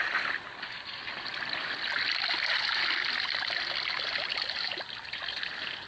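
Water trickling and splashing, with fine crackly drips, growing louder toward the middle and easing off near the end.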